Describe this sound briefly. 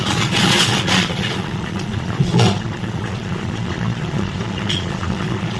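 Pan of vegetable and noodle soup simmering, its broth bubbling gently, over a steady low hum. A few scattered knocks sound through it.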